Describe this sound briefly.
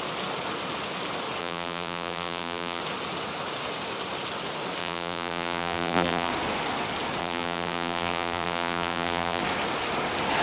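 Steady rain hiss.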